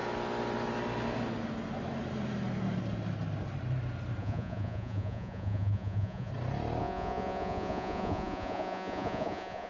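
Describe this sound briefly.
Polaris RZR side-by-side UTV engine running hard under throttle, its pitch rising and falling with speed.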